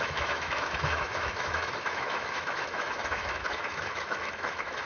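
Audience applauding steadily, a dense run of many hand claps.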